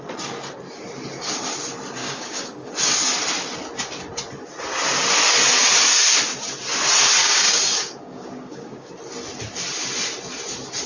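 Hands scraping and rubbing along a tightly packed box and its polystyrene foam packing inside a cardboard carton. There are rough rustling stretches, loudest from about four and a half to seven and a half seconds in.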